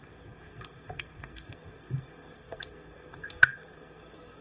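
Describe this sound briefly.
Silicone spatula stirring lemon juice in a glass measuring cup: soft liquid swishes with scattered light clicks of the spatula against the glass.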